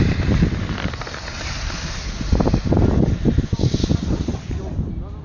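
Wind rushing over the microphone of a camera skiing down a piste, with the hiss of skis on packed snow. The rushing is loudest in gusts about two and a half seconds in and drops away about four and a half seconds in.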